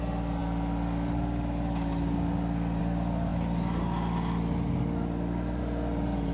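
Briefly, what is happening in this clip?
Kobelco mini excavator's diesel engine and hydraulics running steadily as it digs into a soil bank. The engine note shifts a few times as the load on the boom and bucket changes.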